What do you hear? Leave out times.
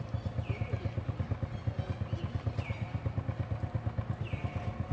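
Small motorcycle engine idling with a steady, even pulse.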